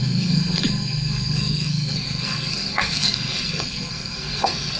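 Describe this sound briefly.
Hollow clay bricks knocking against each other as they are set down and stacked into a small stove.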